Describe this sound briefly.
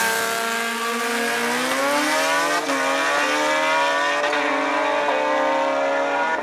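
Race car engine under hard acceleration on a drag strip.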